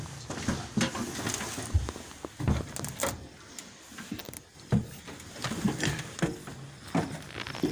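Irregular knocks, clicks and a few low thumps of someone climbing out of a fire truck's cab past the cab door and down its diamond-plate steps.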